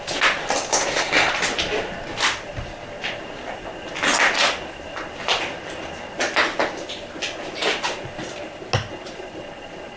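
Footsteps crunching over debris on the floor: a string of irregular crunches and clicks, loudest in a cluster around the middle, with one sharp click near the end.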